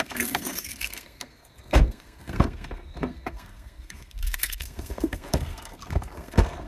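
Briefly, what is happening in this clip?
Handling clatter while getting out of a parked car: irregular knocks, clicks and rustles.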